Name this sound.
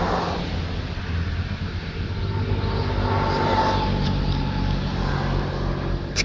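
motor vehicle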